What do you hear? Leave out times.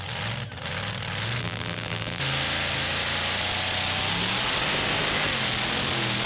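Pulling truck's engine blipped in three or four short revs.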